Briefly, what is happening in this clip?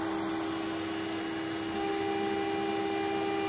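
CNC router spindle running with a steady whine while milling 3 mm plywood.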